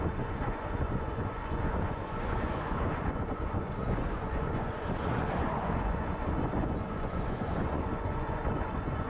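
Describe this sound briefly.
Wind noise on the microphone of a moving bicycle, a steady low rumble, with street traffic around it; passing vehicles swell up several times.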